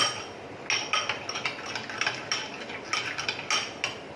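Steel spoon stirring melted garlic butter in a glass bowl, clinking against the glass about a dozen times at an irregular pace.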